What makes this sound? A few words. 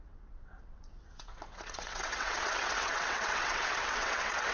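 audience applause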